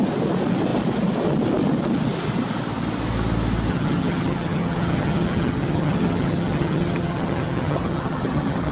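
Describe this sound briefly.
Engine of a two-masted sailing boat running steadily under way, a low hum over a wash of water and wind, with gusts of wind buffeting the microphone now and then.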